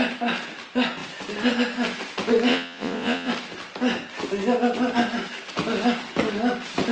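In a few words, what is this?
human voice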